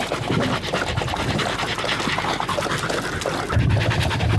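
Podenco Canario hunting dogs panting hard in the heat, with the wet, rapid clicking of tongues lapping water. A brief low rumble near the end.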